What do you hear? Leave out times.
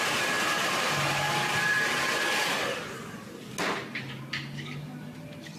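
Hand-held hair dryer blowing steadily with a thin whine.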